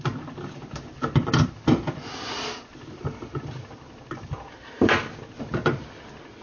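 A screwdriver and plastic parts handled in a dishwasher tub floor while a screw is driven into plastic: scattered clicks and knocks, a short scraping hiss partway through, and two louder knocks a little after halfway.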